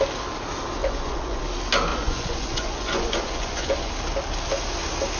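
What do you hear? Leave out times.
Ribeye steaks sizzling steadily on a hot gas grill's grates, with small pops of fat. A few sharper clicks come as the metal tongs grip and turn the steaks a quarter turn.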